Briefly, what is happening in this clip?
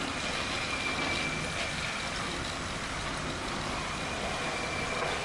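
Slipway winch machinery running steadily as it pays out, letting a barge on its cradle down the slipway. A faint high squeal comes and goes over it.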